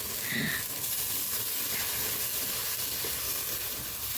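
Meat sizzling steadily on a charcoal grill over hot coals as the pieces are turned with metal tongs.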